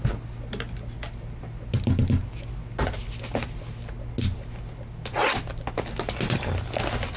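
A cardboard box of trading cards handled on a desk: a string of knocks and taps, a quick cluster of thumps about one and a half seconds in, and a short scraping rustle about five seconds in.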